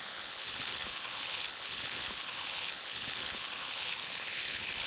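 A steak searing in a smoking-hot dry frying pan, the oil on the meat sizzling steadily.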